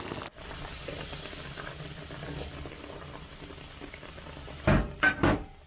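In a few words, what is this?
water tap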